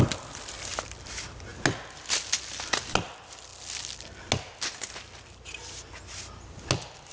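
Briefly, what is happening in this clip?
Double-bit axe chopping into the roots of an oak tree at ground level.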